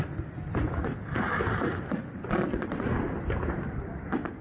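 Aerial firework shells bursting in a display, many sharp bangs coming at irregular intervals, the loudest about two and a half seconds in.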